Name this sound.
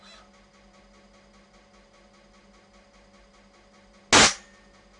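snap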